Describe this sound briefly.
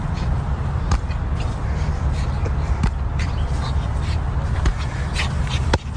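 Wind rumbling on the microphone, with scattered light taps and thuds of an inflatable beach ball being knocked and bounced along the ground.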